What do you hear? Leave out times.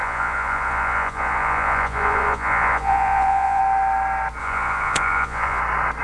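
Receiver audio from a Uniden Grant XL CB radio converted to the 20-meter ham band, being stepped up the band channel by channel: steady band hiss cut by brief dropouts at each step. Short Morse code (CW) beeps and steady whistling tones come and go as signals are passed.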